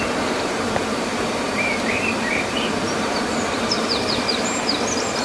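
Small songbirds chirping over a steady outdoor hiss, with scattered short chirps and, from about three and a half seconds in, a quick run of high falling notes that ends in a fast trill.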